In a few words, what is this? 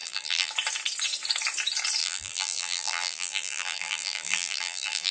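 frying oil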